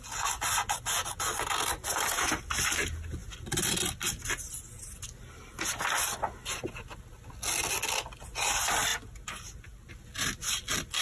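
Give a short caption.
A dictionary page being handled, unfolded and folded by hand, rustling and creasing in irregular soft scrapes and crackles, with scissors snipping through the paper to trim the corners.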